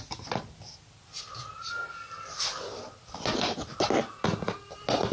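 Light clicks and knocks of hands working metal fittings and a wooden cot frame, sparse at first and coming thick and fast in the last couple of seconds. A faint wavering tone is heard about one and a half seconds in.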